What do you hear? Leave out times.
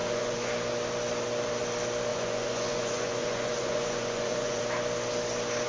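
Steady electrical hum of running aquarium equipment over a faint even hiss.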